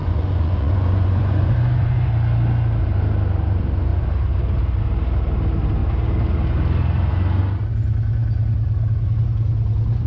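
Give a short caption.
Side-by-side UTV engine running steadily at road speed, heard from inside the cab with wind and road noise.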